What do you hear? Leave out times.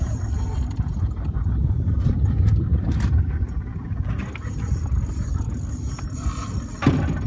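Spinning reel's drag buzzing on and off as a hooked shark takes line against it, over a steady low rumble.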